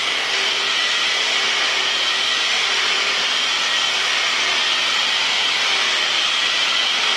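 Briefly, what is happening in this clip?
Electric sheep shears running steadily with a constant high buzz, the handpiece cutting through a ram's wool fleece.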